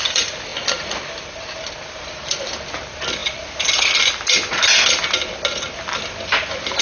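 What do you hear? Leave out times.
Scattered metallic clinks and knocks as an OTC 4572 valve spring compressor is handled and fitted onto a Willys F-head cylinder head on a steel workbench, setting up to compress an intake valve spring.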